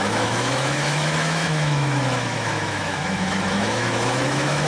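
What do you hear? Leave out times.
UAZ-469 engine revving up and falling back several times under load as the jeep churns through an icy, flooded creek.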